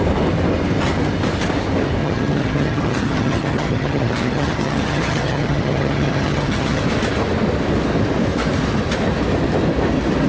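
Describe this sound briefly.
Freight cars of a mixed freight train (tank cars, boxcars and covered hoppers) rolling past close by: a loud, steady rumble of steel wheels on rail, with irregular clicks and clanks from the wheels running over the rail joints.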